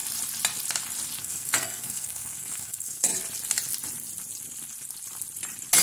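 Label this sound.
frying food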